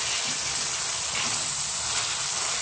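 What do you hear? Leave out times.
Raw chicken pieces sizzling loudly in hot oil in a frying pan, a steady hiss, with the light scraping of a wooden spatula stirring them.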